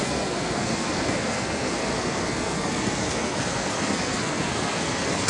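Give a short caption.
Steady rushing of a river swollen by rain and snowmelt, its fast brown water running over rapids.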